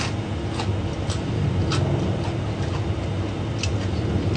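Eating noodles with chopsticks: irregular light clicks, about one every half second, from the chopsticks tapping the plate and from chewing, over a low steady hum.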